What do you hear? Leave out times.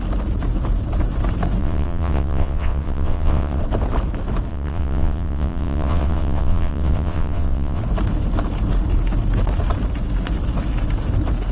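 Mountain bike riding along a trail, its tyres crackling over the stony surface and the bike rattling, with a constant rumble of wind and vibration on the action camera's microphone.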